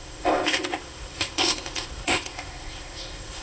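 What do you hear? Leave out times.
Hard plastic clicks and knocks as a bathroom scale's plastic load-cell foot is handled and set into the scale's plastic frame.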